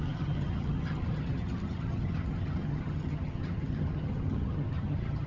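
Boat engines running as boats pass on the water, a steady low rumble.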